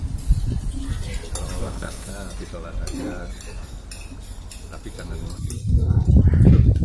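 Spoons and forks clinking against plates during a meal, with indistinct voices in the background. A low rumble comes up about six seconds in.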